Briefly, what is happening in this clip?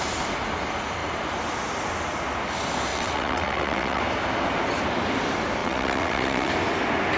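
A GWR Class 43 HST running past at low speed, its diesel power cars and wheels making a steady loud noise.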